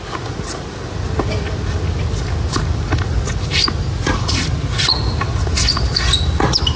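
Tennis ball struck by rackets and bouncing on a hard court: a few sharp pops, the clearest about halfway through and again near the end, over a steady low rumble.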